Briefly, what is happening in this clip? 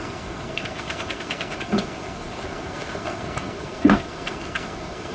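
A stripping tool and comb raked through a West Highland white terrier's wiry coat during hand-stripping: faint, rapid scratching in short spells.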